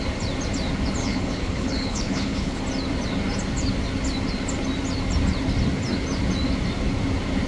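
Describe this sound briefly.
A steady low mechanical drone, like an idling engine, runs under the whole scene, with several bursts of thin, quick, high bird chirps over it.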